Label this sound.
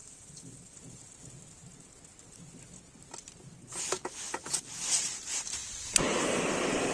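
gas stove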